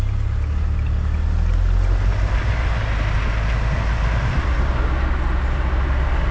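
Camper van driving in city traffic: a steady low rumble of engine and road noise heard from inside the cab.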